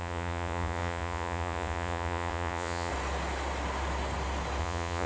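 KiHa 47 diesel railcar idling with its doors open: a steady, unchanging low engine rumble with an even hum above it.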